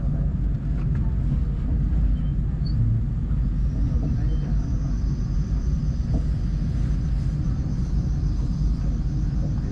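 Steady low rumble of a train running, heard from on board as it pulls into the station. A faint high pulsing whine comes in about three and a half seconds in and carries on over the rumble.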